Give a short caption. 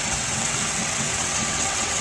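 Diamond T flatbed truck's engine idling steadily, with a constant low hum.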